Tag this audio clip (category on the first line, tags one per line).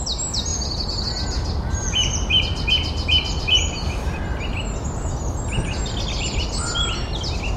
Soundscapes > Nature
ambience
birds
field
nature
recording